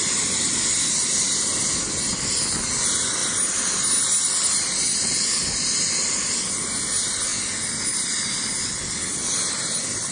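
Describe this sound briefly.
Helicopter running on the ground close by with its rotor turning.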